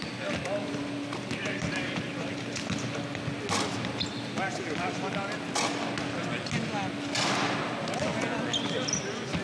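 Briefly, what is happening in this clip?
Several basketballs bouncing and dribbling on a gym court during a team shooting practice, giving irregular, overlapping thuds. Voices talk in the background, and a steady low hum runs underneath.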